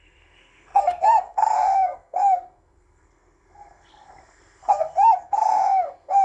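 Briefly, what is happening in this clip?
Spotted dove cooing.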